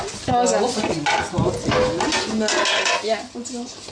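Scattered light clinks and knocks of small hard objects on a glass-topped worktable, with voices talking in the background.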